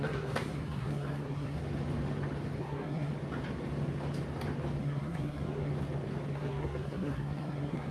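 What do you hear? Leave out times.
Indesit IDC8T3 8 kg condenser tumble dryer running: a steady low motor hum with an even whirring rush over it and a few faint clicks.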